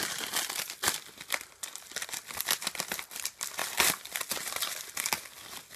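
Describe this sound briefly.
A mail-order package being opened by hand: its wrapping crinkling and rustling.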